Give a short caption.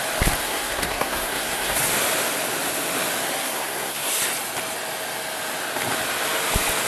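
Shark vacuum running with its crevice tool, a steady loud suction hiss, with frequent sharp clicks and crackles as plastic beads and dry debris are sucked off the carpet and rattle up the hose.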